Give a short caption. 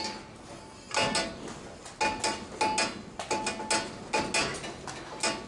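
A rat chewing on hard food: irregular sharp crunching clicks, often in quick clusters, some with a short ringing edge.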